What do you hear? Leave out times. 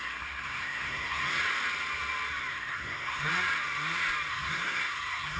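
1978 Ski-Doo Everest 440 snowmobile's two-stroke engine running while riding, its pitch rising and falling again and again with the throttle.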